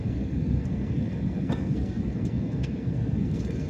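Steady cabin noise of an Airbus A320-family airliner on approach: a low rumble of engines and airflow heard through the fuselage, with a faint steady hum.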